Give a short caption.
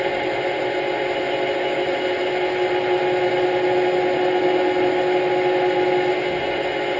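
Metal lathe running under power and cutting into the workpiece: a steady machine whine with several held tones.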